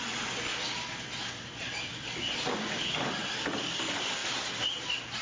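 Radio-controlled monster trucks racing: electric drive motors and gears whining at a high, wavering pitch, with tyres rolling on the concrete floor.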